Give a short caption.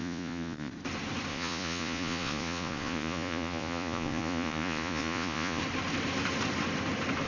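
Yanmar AW82GV rice combine harvester's diesel engine running under load as it cuts rice: a steady engine hum under a broad mechanical rush, growing louder as the machine comes closer.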